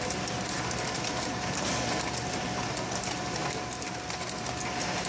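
Produce-handling machine running, with a dense, continuous clatter of cherry tomatoes tumbling through a stainless-steel hopper and down a chute onto a conveyor, over a steady mechanical hum and a thin high tone.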